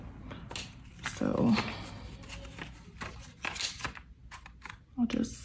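Paper banknotes and a clear plastic binder envelope being handled: soft rustling with a few sharp clicks, the loudest near four seconds in. A brief murmur of voice comes about one and a half seconds in.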